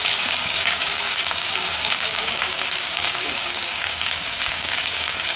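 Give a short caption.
Sliced onions sizzling steadily in hot oil in a kadai, just tipped in, with scattered crackles.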